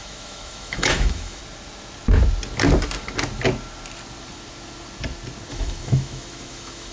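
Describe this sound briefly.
Homemade keypad door-lock controller beeping as a password is keyed in: four short high beeps.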